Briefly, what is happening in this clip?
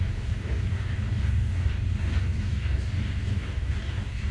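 Freight train of covered hopper cars rolling past: a steady low rumble of steel wheels on rail, with scattered clicks and clanks from the wheels and cars.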